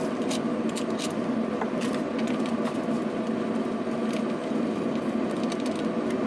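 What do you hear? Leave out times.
Light clicks and taps of a screwdriver and plastic lane guides being fitted onto pinball playfield posts, over a steady low hum.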